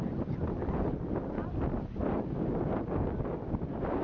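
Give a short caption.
Wind buffeting the camera microphone: a steady, dense low rumble with constant gusty flutter.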